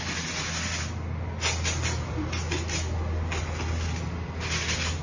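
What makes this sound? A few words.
cardboard packaging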